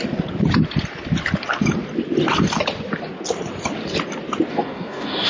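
Sea water sloshing and gurgling among shore rocks, with scattered small clicks and knocks.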